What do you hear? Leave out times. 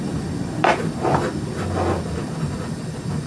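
Pencil sketching on drawing paper: faint, short scratching strokes.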